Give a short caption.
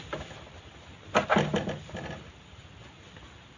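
Scattered light knocks and clicks of hands handling parts and tools while refitting a motorcycle's front fork tube.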